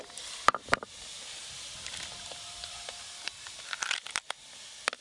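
Crab shells being cracked: two sharp knocks about a second in as a stone pestle strikes a crab on a stone grinding slab, then a cluster of snapping clicks near the end as the shell is prised apart by hand. Under it runs a steady hiss of prawns frying in mustard oil.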